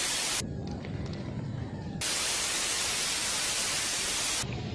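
Hiss of analogue video static in two bursts: a short one at the start and a longer one of about two and a half seconds beginning about two seconds in, with a quieter low rumble between them.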